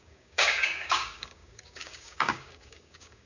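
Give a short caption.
A small plastic packaging bag is handled and crinkled.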